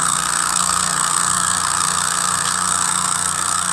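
Small walking-beam Stirling (hot-air) engine running steadily at speed on a spirit-burner flame.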